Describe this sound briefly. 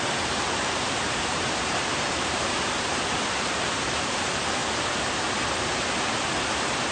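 Waterfall cascading over a sloping rock face into a pool: a steady rush of falling water.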